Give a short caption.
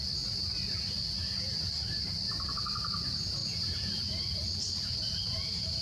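Steady high-pitched insect drone, with scattered short bird chirps over a low rumble.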